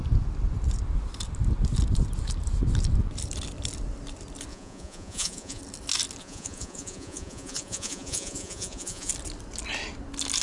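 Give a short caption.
Sharp clicks and crunchy rustling of gloved hands working a large hard-plastic wobbler's treble hooks free from a small pike's mouth.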